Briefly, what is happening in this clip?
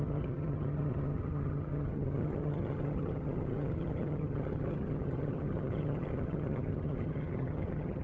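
Honda CG Fan 150's single-cylinder four-stroke engine running under way through a Torbal Racing aftermarket exhaust.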